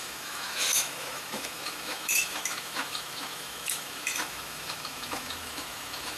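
A metal fork clinking and scraping on a ceramic plate, a few faint sharp taps with near silence between them; the loudest come about a second and two seconds in.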